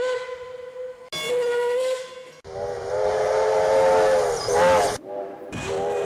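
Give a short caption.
Steam locomotive whistles. First come short toots on a single-note whistle from a Puffing Billy locomotive.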